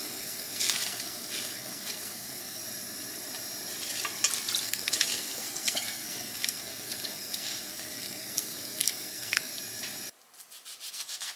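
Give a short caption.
Hand peeler scraping down a raw carrot in quick, repeated strokes. This follows a stretch of steady, even noise.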